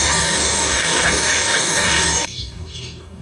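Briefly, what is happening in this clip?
Cordless handheld vacuum cleaner running with a steady high whine as its nozzle is worked over a dusty pleated air-purifier filter.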